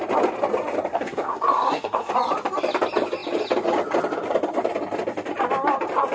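A flock of domestic hens clucking, many short calls overlapping without a break, as they feed.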